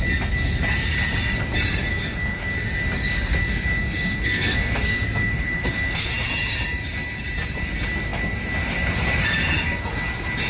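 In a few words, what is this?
freight train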